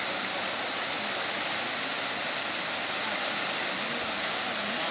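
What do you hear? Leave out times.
Fast-flowing floodwater rushing and churning around tree trunks, a steady rushing noise.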